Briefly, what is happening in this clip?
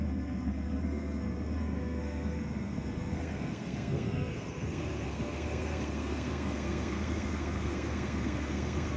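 Car idling, heard from inside the cabin: a steady low engine hum under a hiss.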